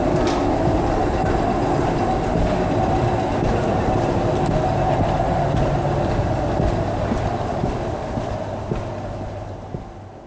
A recording near the waterfront then on place Saint Michel, a sunday in spring its usually crowded, with a flea market and peoples at cafés and restaurants. We can hear the echo of the empty place with the few people talking.
The place where I live, never sounded like that before.
Nouvelle-Aquitaine, France métropolitaine, France, 29 March, 12:30